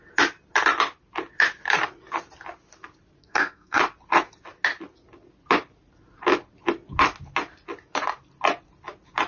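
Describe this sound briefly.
A person biting and chewing brittle chalky clay close to the mouth, with many sharp crunches at an irregular pace.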